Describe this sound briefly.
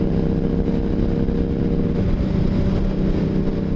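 Motorcycle engine running steadily at cruising speed, a constant drone, over heavy rumbling wind noise.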